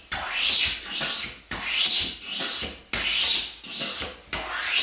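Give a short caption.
Hand plane cutting a chamfer along the edge of a wooden vise jaw.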